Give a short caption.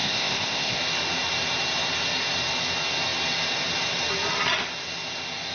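Electric motor running steadily with a whine.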